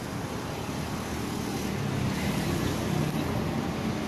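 Steady low rumble of road traffic, with a vehicle engine swelling past from about two to four seconds in.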